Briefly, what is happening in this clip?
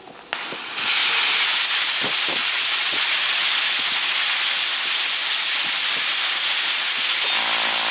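A few clicks and knocks as the cast-iron part is handled in the vise.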